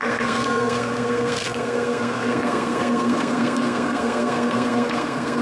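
Commercial planetary stand mixer running at first speed, its paddle working a wet, high-hydration ciabatta dough: a steady, quiet motor hum, with a faint click near the start and another about one and a half seconds in.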